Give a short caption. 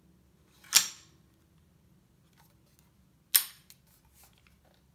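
Sharp metal clacks from a Golden Eagle M16A2 gas blowback airsoft rifle being handled.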